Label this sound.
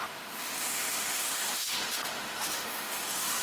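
spray can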